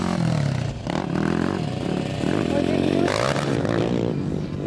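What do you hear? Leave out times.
Dirt bike engine revving hard, its pitch climbing and dropping back again and again as the rider accelerates and shifts up through the gears.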